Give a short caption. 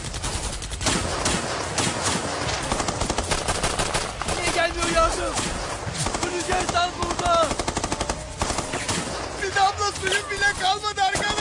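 Rapid automatic gunfire, continuous and dense throughout.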